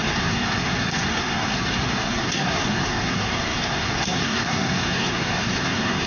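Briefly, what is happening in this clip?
Scattered small clicks and rustles of hands handling a smartphone LCD module and a metal hand tool on a rubber work mat, over a steady faint hiss.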